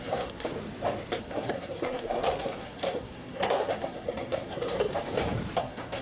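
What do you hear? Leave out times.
Many short, sharp clicks and knocks at irregular intervals: wooden chess pieces being set down and chess clock buttons being pressed on the boards around a tournament hall as play begins.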